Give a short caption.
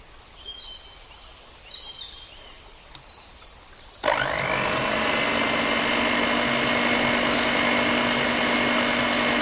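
Electric hand mixer whisking whipping cream in a glass bowl.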